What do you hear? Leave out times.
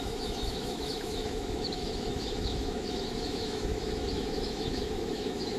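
Model steam boat's engine running, a steady low noise that grows louder as the boat comes in close.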